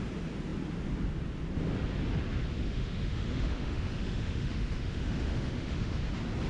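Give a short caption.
Wind buffeting the microphone over a steady rush of sea surf.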